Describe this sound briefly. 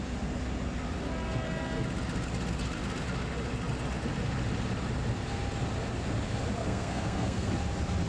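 Diesel-electric locomotive engine running steadily as it moves a rake of passenger coaches during shunting, with wheels clacking over the rails.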